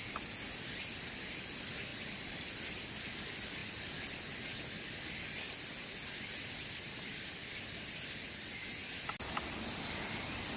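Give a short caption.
A steady, high-pitched chorus of insects, going on without a break.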